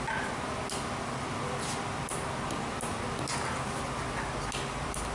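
A small tactile pushbutton on a breadboard clicking as it is pressed and released about ten times at an uneven pace, switching an LED on and off. The clicks are short and sharp over a steady low hum.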